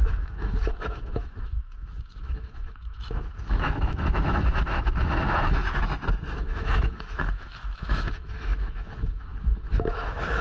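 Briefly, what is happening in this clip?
Ride noise from a moving vehicle: wind buffeting the microphone over a heavy, uneven rumble, with irregular knocks and scrapes.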